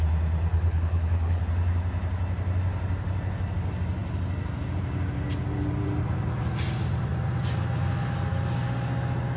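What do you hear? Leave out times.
Metra MP36PH-3S diesel locomotive pushing a commuter train away from the station, its prime mover working hard under load in a deep, steady drone that eases only a little as it draws off.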